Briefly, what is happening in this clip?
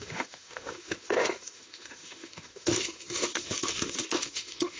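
Rock crabs and small minnow-like fish being shaken out of a mesh fish trap into a plastic bucket.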